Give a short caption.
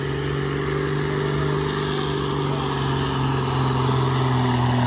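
Diesel semi truck engine under full load pulling a weight sled, held at steady high revs and getting louder as the truck nears.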